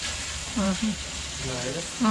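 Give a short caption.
Sliced bitter melon and shrimp frying in a pan, a steady sizzle as they are stirred.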